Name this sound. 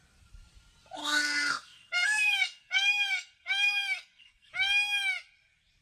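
peacock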